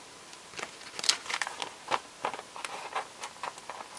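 Paper sticker sheet being handled: small crackles and crinkles as a sticker is peeled off its backing and pressed onto a planner page, a quick irregular run of clicks starting just under a second in.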